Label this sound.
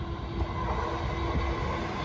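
train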